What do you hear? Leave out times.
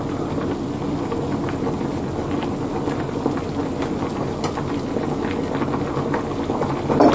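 A saucepan of soup simmering with a steady low bubbling, with a few faint clicks of a metal spoon.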